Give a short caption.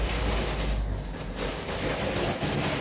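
Fabric curtain rustling as it is pulled and bunched aside by hand.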